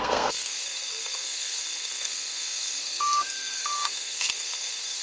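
Short beep from an Elegoo Neptune 2 3D printer's buzzer about two and a half seconds in, a tone stepping up in pitch and back down, over a faint steady hum and hiss.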